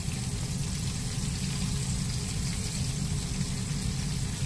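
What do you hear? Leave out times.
Pieces of chicken karaage deep-frying in a crowded pan of hot oil, a steady sizzle of bubbling oil over a constant low rumble.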